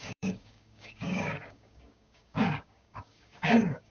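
An animal vocalising in short bursts, about six of them in quick succession, with a person saying "Oh" near the end.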